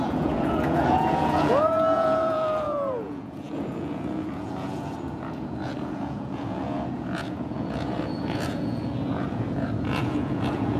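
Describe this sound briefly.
Racing motorcycle engines on a circuit.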